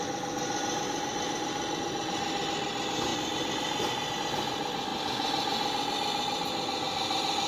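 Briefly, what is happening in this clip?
Engine sounds of radio-controlled model trucks and tractors, running steadily over a dense background din.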